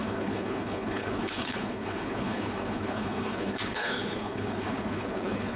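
A few sharp metallic clicks and knocks from a stainless-steel potato ricer being worked and tapped against a steel bowl. The loudest, about three and a half seconds in, rings briefly. A steady low hum lies underneath.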